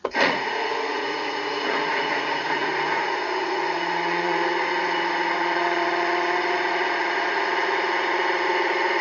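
Sound-decoder recording of a Class 68 diesel locomotive's engine, played through the small speaker in a model locomotive: a few sharp clicks, then the engine starts and runs steadily at idle, growing slightly louder.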